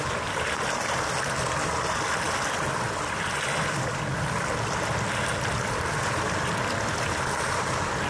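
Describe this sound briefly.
Steady wind buffeting the microphone over the rush of harbour water, with a faint low steady hum underneath.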